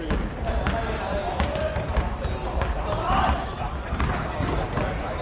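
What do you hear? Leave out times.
Basketball game play on a hardwood court in a large gym hall: the ball bouncing again and again as it is dribbled, with players calling out to each other throughout.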